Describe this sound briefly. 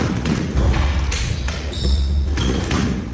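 Squash rally: the hard pops of the ball off rackets and the court walls echoing in the enclosed court, with dull thuds and the short squeaks of shoes on the wooden floor.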